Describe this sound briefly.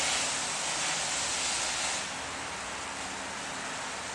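Steady outdoor rushing noise with a faint low hum underneath.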